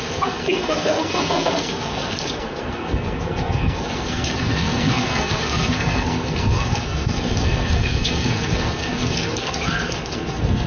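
Kitchen tap running onto raw chicken pieces being rinsed by hand in a metal pot, water splashing; the pot is then tipped and the rinse water poured off into the sink.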